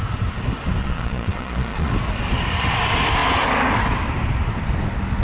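Wind buffeting the microphone in a steady low rumble, with a rushing sound that swells and fades about two and a half seconds in.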